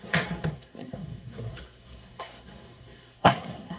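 Kitchen clatter: scattered soft knocks and one sharp knock about three and a half seconds in, over a low steady hum.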